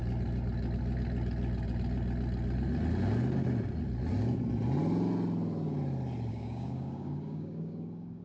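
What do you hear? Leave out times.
Turbocharged Ford Fox-body Mustang engine, running on a freshly installed, untuned Holley EFI, idling steadily.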